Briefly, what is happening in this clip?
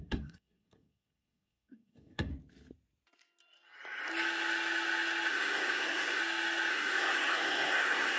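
A few scattered clicks and knocks.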